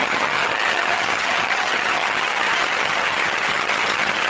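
Large congregation applauding steadily.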